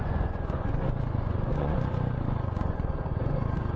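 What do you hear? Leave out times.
Royal Enfield Continental GT 650 parallel-twin engine running while the motorcycle is ridden, under a steady rush of wind and road noise.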